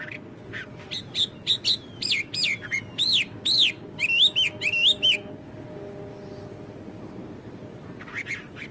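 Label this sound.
songbird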